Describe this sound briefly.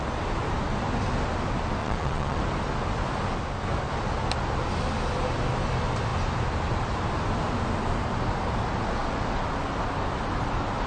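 Steady low rumbling outdoor background noise, even in level throughout, with no distinct event standing out.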